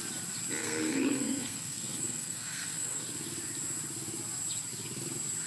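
A water buffalo moos once, a single low call lasting about a second, starting about half a second in.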